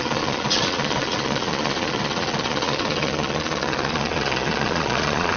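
Tractor engine running steadily at idle, with a fast, even beat.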